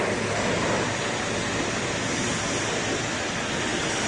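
Steady jet engine noise with a thin high whine, from A-10 Thunderbolt II twin TF34 turbofans running up on the ground; it masks the De Havilland Vampire flying its display.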